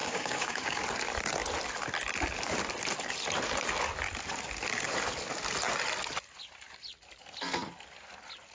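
Tap water running and splashing onto napa cabbage leaves in a steel basin as they are rinsed by hand, with the leaves being rubbed and turned under the stream. The water sound cuts off suddenly about six and a half seconds in, leaving a quiet background with a few faint knocks.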